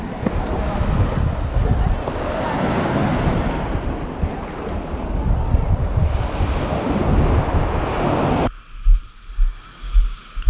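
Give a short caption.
Sea waves breaking and washing up a sandy beach.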